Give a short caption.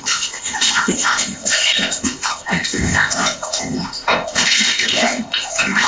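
White Java sparrows pecking at egg-and-greens soft food in a plastic tub: rapid, irregular tapping and clicking of beaks.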